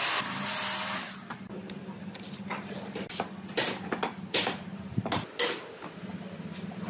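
A pen stroking a line along a metal speed square on a pine board, then a run of sharp clicks and knocks as the square and wooden boards are handled on a workbench, over a steady low hum.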